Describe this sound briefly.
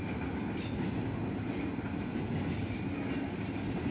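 Double-stack intermodal freight cars rolling past: a steady, loud rumble of steel wheels on rail, broken by irregular clicks and clanks and a few short high-pitched wheel squeals.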